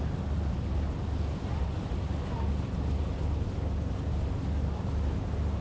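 Wind buffeting the microphone in an uneven low rumble, over the steady rush of water from a river cruise boat under way.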